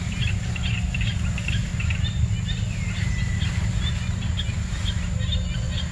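Forest ambience: scattered small bird chirps with one falling whistle about two and a half seconds in, and a steady high insect tone, over a steady low rumble.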